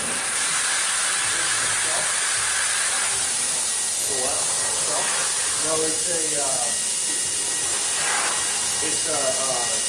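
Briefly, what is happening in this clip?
Torchmate 4x4 CNC plasma table's plasma torch.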